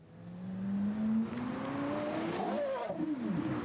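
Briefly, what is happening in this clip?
Porsche Carrera GT's V10 engine accelerating hard, its pitch climbing repeatedly through upshifts.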